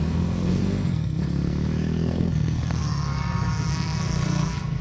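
125 cc four-stroke pit bike engines revving as riders accelerate round the track. The pitch climbs over the first couple of seconds, then a higher engine note comes in about three seconds in as a bike passes close, and cuts off just before the end.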